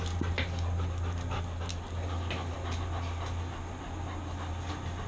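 Yellow Labrador panting right at a camera strapped to its body, over a steady low hum, with scattered small clicks.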